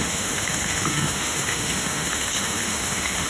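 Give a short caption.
Rain from a thunderstorm falling steadily, an even rush of water.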